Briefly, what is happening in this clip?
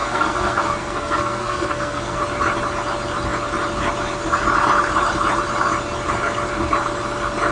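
Drill press spinning a sanding drum: a steady motor hum under a rough sanding rasp that swells and eases as a briar pipe bowl is pressed against the drum and shaped.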